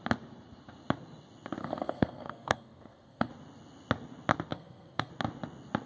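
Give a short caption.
Aerial fireworks shells bursting in a display: a long run of sharp bangs at irregular intervals.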